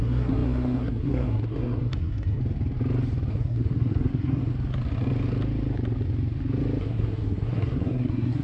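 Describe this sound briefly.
ATV engine running steadily at low speed while riding over a rough dirt trail, with a few sharp knocks and rattles from the bouncing machine.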